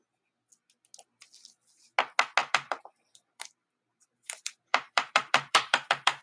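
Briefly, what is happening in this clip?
A stack of trading cards handled in gloved hands: scattered light clicks and taps.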